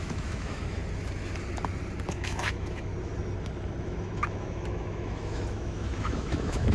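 Steady low outdoor rumble with a few faint scuffs of sneakers on asphalt, then heavy footsteps on the pavement begin loudly near the end.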